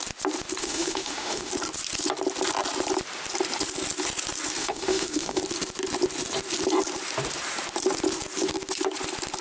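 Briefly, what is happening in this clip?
Bristles of a flat polypropylene broom crackling and rustling under gloved hands as copper wire is threaded through them in rows to straighten the bent head, a dense run of small irregular clicks over a steady low hum.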